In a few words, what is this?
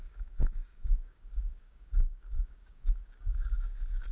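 footsteps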